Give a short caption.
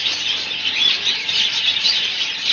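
Flock of caged Gouldian finches, with some diamond firetails among them, chattering: a dense, unbroken mix of short high chirps and calls, with a wing flutter now and then.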